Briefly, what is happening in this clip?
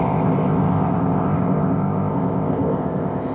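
Road traffic passing close by.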